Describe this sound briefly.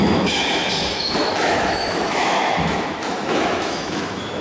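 Squash rally: the ball struck by rackets and smacking off the court walls in a string of sharp hits, with shoes squeaking on the wooden floor as the players move and lunge.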